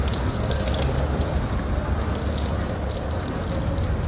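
Water running and splashing irregularly, over a low steady hum.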